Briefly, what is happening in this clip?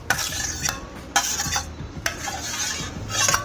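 Raw boneless chicken pieces being tipped from a glass bowl into a ceramic bowl of yogurt marinade, with a spatula knocking and scraping against the bowls. It comes as a run of irregular short clinks and scrapes, some with a brief ringing squeak.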